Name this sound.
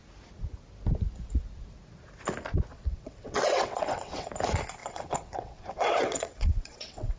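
zipper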